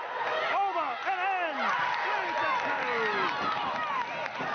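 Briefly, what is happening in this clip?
Live basketball game in a gymnasium: the ball bouncing on the hardwood court amid players' and spectators' voices and many short knocks and squeaks, echoing in the gym.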